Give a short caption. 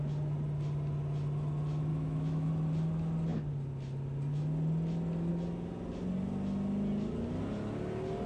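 Turbocharged LS V8 drag car heard from inside the cabin. The engine runs at a steady pitch.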